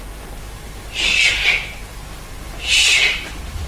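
Two swishes of a scythe stroke through grass, about a second and a half apart, each a short airy hiss.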